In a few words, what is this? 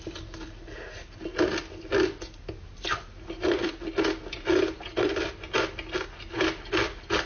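ice chewing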